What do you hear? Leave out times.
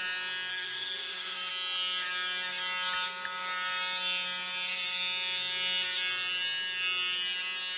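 A small handheld electric device, held against a chimpanzee's chin, buzzing with a steady hum.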